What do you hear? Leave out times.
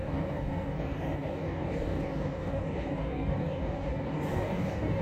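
Engine of a MAN NG313 articulated city bus idling steadily, heard from inside the passenger cabin.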